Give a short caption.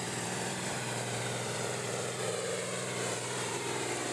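John Deere tractor's diesel engine running hard under load, pulling a tractor-pull sled, with a steady, loud drone.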